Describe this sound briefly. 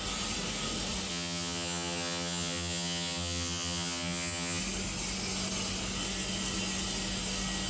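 Steady machinery noise in a ship's engine room: an even rushing sound over a constant low hum.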